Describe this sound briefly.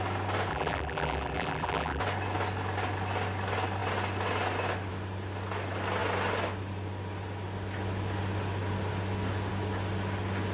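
Truck-mounted borewell drilling rig running under load: a steady low engine and compressor drone with a fast, continuous rattling hammer from the drill working in the hole.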